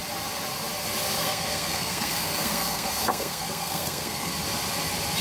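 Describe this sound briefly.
Large table band saw running steadily and ripping wooden planks fed through its blade.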